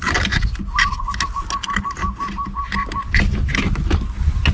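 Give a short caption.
Scattered clicks, scrapes and small plastic rattles of hands working a retaining clip onto the gear shift cable end in a 2008 Nissan Frontier's center console.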